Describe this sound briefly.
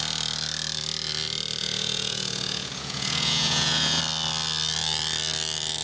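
Mini dirt bike's small engine running at part throttle, swelling and fading several times as the bike circles close by and away, with brief dips where the throttle eases.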